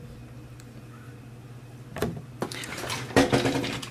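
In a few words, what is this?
plastic toy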